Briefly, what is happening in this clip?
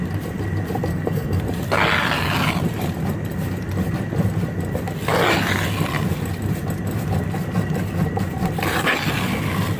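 Stone wet grinder running with a steady motor hum, while ground biri paste is scooped out of the turning drum.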